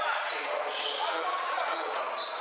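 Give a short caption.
A basketball bouncing on a sports-hall floor during play, under a steady mix of indistinct shouting voices, all echoing in a large hall.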